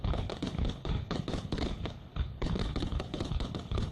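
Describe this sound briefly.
Aerial fireworks display.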